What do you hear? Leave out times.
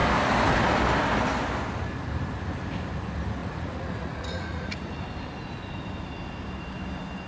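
Electric tram passing close by on street track.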